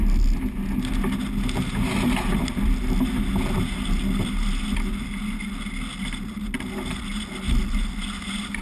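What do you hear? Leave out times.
Water rushing and splashing along the hull of a sailing yacht heeled hard in a stiff breeze, with a low wind rumble on the microphone.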